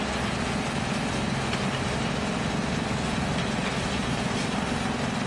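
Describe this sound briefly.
YGX2113 drum wood chipper, driven by a large electric motor, running with a steady loud mechanical drone, mixed with the diesel engine of a tracked excavator working beside it.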